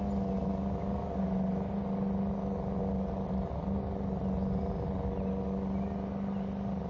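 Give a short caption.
Steady low motor-like hum with a few held tones.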